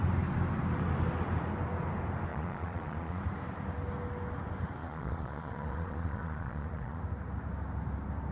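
Highway traffic passing: a steady rush of tyres and engines, a little louder near the start and near the end.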